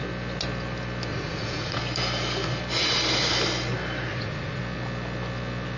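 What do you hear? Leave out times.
Pick and tension wrench working the pin tumblers of a Master Lock 4160 V-line brass padlock: scattered, irregular sharp metallic clicks over a steady hum.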